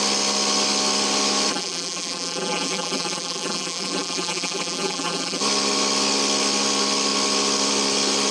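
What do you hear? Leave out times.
Gas burners on a turbine-blade thermal test rig.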